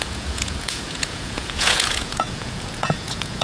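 Machete blade chopping at a thin wooden stick, sharp knocks with a brief ringing: one about half a second in, then four more about every half second toward the end.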